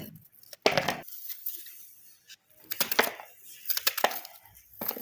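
A kitchen knife slicing through a raw peeled onion held in the hand: a handful of crisp, crunching cuts at irregular intervals about a second apart.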